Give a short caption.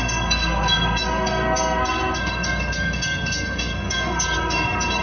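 Railroad crossing signal bell ringing rapidly and steadily, while an approaching Union Pacific GP60E diesel locomotive sounds its horn in a series of long blasts for the crossing. The locomotive's low engine rumble sits underneath.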